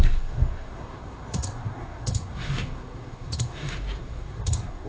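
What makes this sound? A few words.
mouse and keyboard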